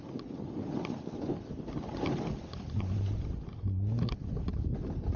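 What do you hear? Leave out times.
Wind buffeting the camera's microphones.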